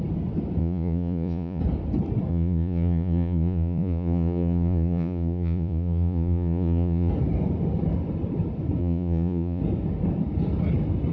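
Steady low rumble of an Airbus A320-family airliner's jet engines and rushing air, heard inside the passenger cabin during the descent to land.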